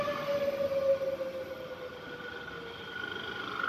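SBB double-deck InterCity train rolling in along the platform as it slows, with wheel and rail rumble and a whine that falls in pitch. About halfway through, a higher, steadier squeal takes over.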